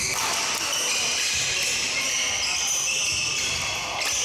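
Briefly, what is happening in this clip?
Badminton doubles rally: sharp racket strikes on the shuttlecock and court shoes squeaking on the floor as players move, over a busy hall din with voices.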